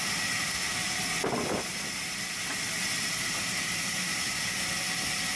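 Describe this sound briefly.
Sawmill band saw running steadily, its blade ripping a shisham log into planks, with a continuous high hiss and whine.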